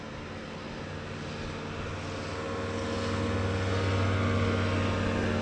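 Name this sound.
engine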